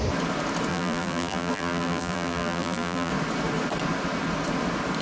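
Light, irregular clicks and taps of fingers handling a mini PC's mainboard and plastic case, over a steady hiss.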